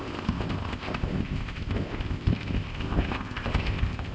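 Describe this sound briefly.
Mountain bike riding down a dirt forest trail: a continuous rush of wind on the microphone and tyre rumble, broken by frequent knocks and rattles as the bike goes over bumps.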